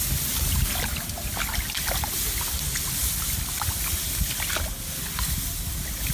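Hands groping in shallow muddy paddy water among rice stalks: faint scattered small splashes and rustles over a steady low rumble.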